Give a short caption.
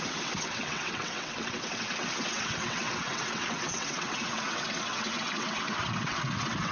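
Freshly pressed red wine trickling and streaming out through the perforated stainless-steel cylinder of a pneumatic bladder press and running down the plastic bag wrapped around it, as the bladder is inflated.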